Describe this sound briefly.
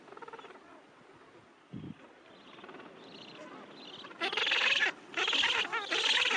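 Gentoo penguins calling.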